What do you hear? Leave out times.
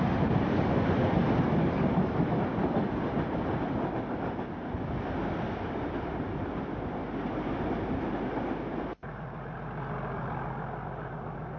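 Container wagons of a freight train rolling past close by, with a steady rumble of wheels on rail.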